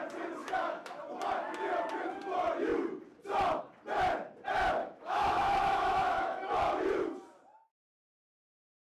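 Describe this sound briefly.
A team of football players shouting and chanting together as a group.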